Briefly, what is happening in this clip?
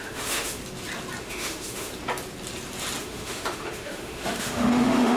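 Craft supplies handled on a tabletop.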